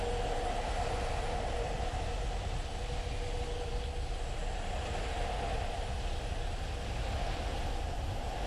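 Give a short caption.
Steady rush of wind over the microphone and tyre noise from a Brompton folding bike speeding downhill.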